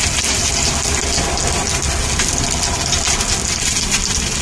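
Masala-coated tilapia frying in oil on a flat iron tawa over a gas stove: a steady sizzle with scattered crackles, over a low rumble.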